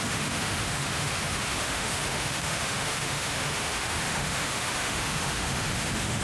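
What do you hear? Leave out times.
Thunderstorm: steady rain falling.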